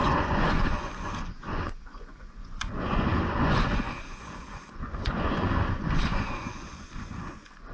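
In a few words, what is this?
wind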